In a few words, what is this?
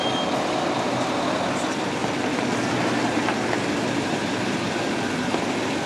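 crane engine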